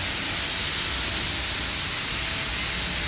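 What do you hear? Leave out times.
Steady hissing, rumbling noise of a welding shop floor, the kind made by ventilation and welding in the booths.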